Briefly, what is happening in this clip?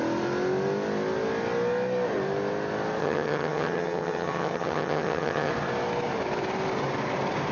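Ford Mustang GT's Coyote 5.0 V8, with long-tube headers and aftermarket exhaust, on a hard acceleration pull.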